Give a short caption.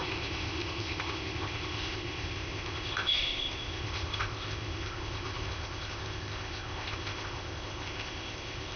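Thick cauliflower-and-pea kurma gravy simmering and sizzling in a pan over a steady low hum, with scattered sharp clicks of a steel knife against the pan as the cauliflower florets are cut in the gravy.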